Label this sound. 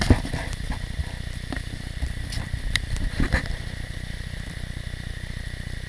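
river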